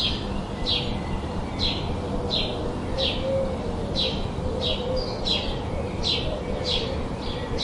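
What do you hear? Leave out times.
Small birds chirping.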